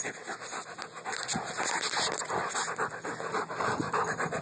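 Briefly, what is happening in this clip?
Dog panting hard and fast, close up, in quick rhythmic breaths.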